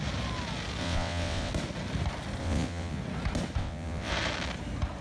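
Aerial fireworks shells bursting overhead: about ten sharp bangs at irregular intervals over a steady low rumble, with a brief hiss about four seconds in.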